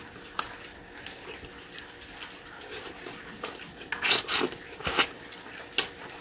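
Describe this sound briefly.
Close-up eating sounds: wet smacks and clicks of a mouth sucking and chewing meat off an oxtail bone, with spoonfuls of soup. The sounds come scattered.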